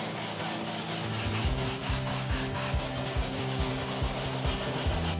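Hand wire brush scrubbing the old covering off a car's headliner board in quick, evenly repeated back-and-forth strokes, which stop just before the end.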